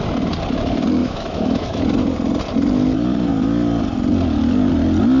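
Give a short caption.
Dirt bike engine being ridden on a trail, its pitch rising and falling again and again as the throttle opens and closes.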